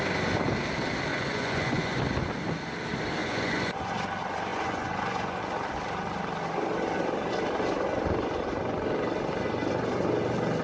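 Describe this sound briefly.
Helicopter hovering low overhead: steady rotor and turbine noise with a high whine.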